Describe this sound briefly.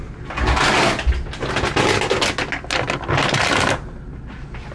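Clear plastic bag of potatoes crinkling and rustling as it is handled and set down on a counter, in several stretches.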